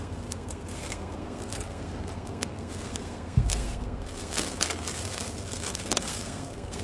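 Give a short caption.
Plastic cling film crinkling and rustling in irregular crackles as it is stretched tight over a head and its ends pulled and twisted.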